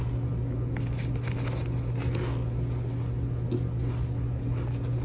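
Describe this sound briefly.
A plastic scoop digging into and scraping through a mound of fine powder with crumbly lumps, with soft crunching and sifting swishes as the powder shifts and falls.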